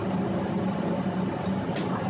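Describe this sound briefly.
Steady droning hum of running engine-room machinery, such as a neighbouring diesel generator set, unchanging throughout.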